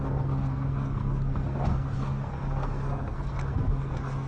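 Steady hum of a bass boat's bow-mounted electric trolling motor over wind and water noise, with a few light knocks, the loudest about two seconds in.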